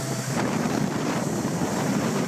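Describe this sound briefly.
Motorboat engine droning steadily at towing speed, under the rush of the wake and wind buffeting the microphone.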